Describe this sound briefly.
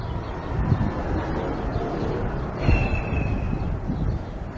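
Indistinct voices over steady low background noise.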